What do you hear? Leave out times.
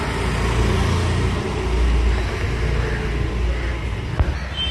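Steady low rumble of distant road traffic.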